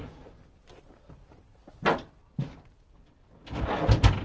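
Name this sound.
log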